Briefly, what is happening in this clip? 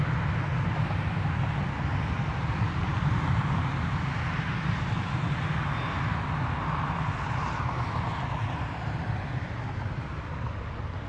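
Jet airliner passing under power, a deep rumble under a broad roar with a high whine that falls in pitch.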